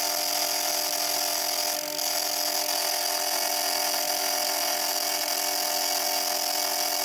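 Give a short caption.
Sherline milling machine's spindle running with an end mill skimming the face of a 4140 pre-hard steel block: a steady motor whine over the hiss of cutting.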